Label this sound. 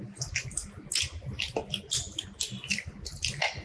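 clicking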